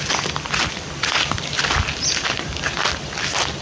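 Footsteps of a person walking over leafy farm ground, a series of soft, irregular short crunches.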